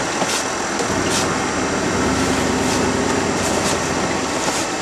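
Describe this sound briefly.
Truck idling at a stop, heard from inside the cab over a steady heater-fan hiss.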